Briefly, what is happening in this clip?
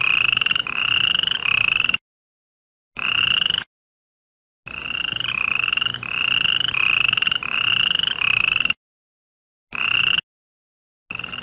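Frogs calling.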